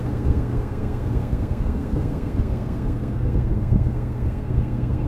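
Boat running at speed on twin 300 hp outboard motors: a steady low engine drone, with wind buffeting the microphone.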